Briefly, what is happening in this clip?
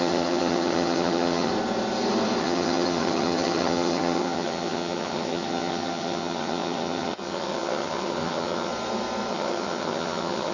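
Metal lathe running steadily with a steady machine whine while a cutting tool turns down a round workpiece. Late on.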